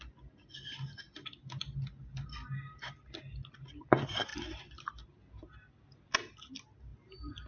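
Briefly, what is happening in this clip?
Metal spoon scraping through matcha-powdered ice in a ceramic dish.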